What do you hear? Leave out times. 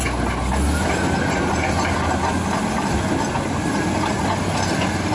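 Komatsu D85EX crawler dozer's diesel engine running steadily as the machine backs up and pushes forward.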